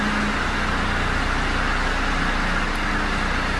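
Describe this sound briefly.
DAF CF75.310 truck's 310 bhp Euro 5 diesel engine idling steadily: a continuous low hum with a fainter, steady whine above it.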